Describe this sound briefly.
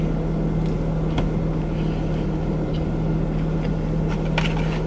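Parked car running.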